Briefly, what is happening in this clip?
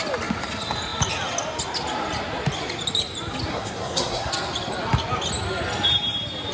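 Basketball being dribbled on a hardwood gym court, with short high squeaks from sneakers and a steady mix of players' and spectators' voices echoing in the hall.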